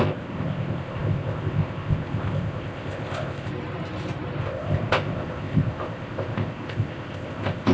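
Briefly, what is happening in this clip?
Sharp plastic clicks and knocks, about ten of them at irregular intervals, as RO purifier filter cartridges are handled and pressed into the clip holders of the plastic frame. A steady background hum runs underneath.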